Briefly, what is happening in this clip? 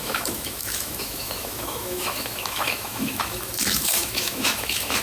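A person eating goat paya (mutton trotter curry) with rice, close to the microphone: wet chewing and biting with many irregular sharp clicks and smacks.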